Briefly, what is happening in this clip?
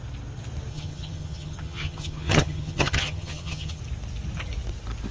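Dried salted fish (tuyo) frying in oil in a skillet, a faint crackling sizzle over a steady low rumble.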